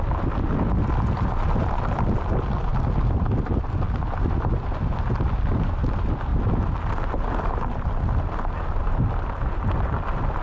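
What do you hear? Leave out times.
Car rolling slowly along a gravel lane, its tyres crunching on the gravel in a steady crackle, with wind rumbling on the microphone at the open window.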